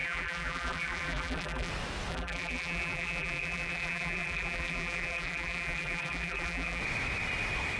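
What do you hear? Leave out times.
Dawn chorus of forest birds.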